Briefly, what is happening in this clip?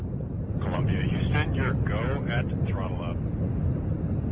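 Steady low rumble of the Space Shuttle's solid rocket boosters and main engines during ascent.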